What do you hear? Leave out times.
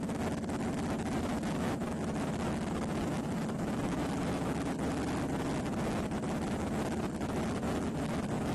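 Motorcycle engines running steadily at low speed in a slow convoy, very loud, with wind noise on the microphone.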